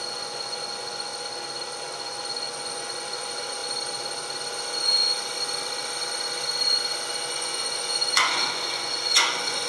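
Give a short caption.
Friction test rig turning a piston-ring friction pair with its oil supply cut off, running dry: a steady mechanical whine made of several fixed tones.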